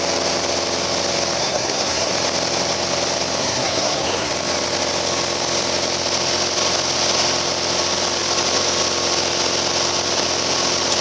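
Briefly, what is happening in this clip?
Piper Cherokee Arrow's single piston engine and propeller running steadily in flight, heard from inside the cabin as an even drone with a hiss on top.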